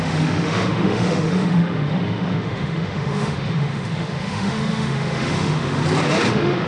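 El Toro Loco monster truck's engine revving hard, its pitch rising and falling with the throttle as the truck drives and turns on the dirt track.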